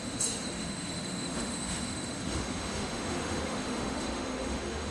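St. Louis MetroLink light-rail train running past close alongside the platform as it pulls in. Its running gear rumbles under a steady high whine, with a couple of sharp clicks in the first half second.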